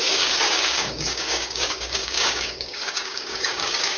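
Aluminium foil crinkling and rustling in uneven bursts as it is handled around a cooked pork butt.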